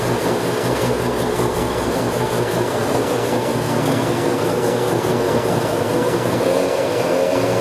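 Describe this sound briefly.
Mazda 13B bridgeport rotary engine in an FC RX-7 running steadily with a rapid, pulsing beat.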